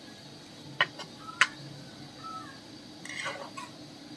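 Steel ladle stirring and scraping a thick chilli-coconut masala frying in oil in an iron kadai, with two sharp clinks of metal on iron about a second and one and a half seconds in.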